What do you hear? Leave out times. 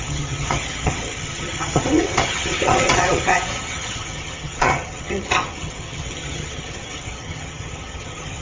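A wooden spatula stirs cabbage, peas and minced meat in a wok, scraping and knocking against the pan over a steady sizzle of frying.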